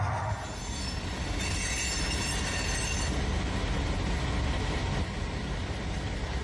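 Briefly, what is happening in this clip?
HO scale model freight cars rolling past on the track, a steady rolling rumble of wheels on rail.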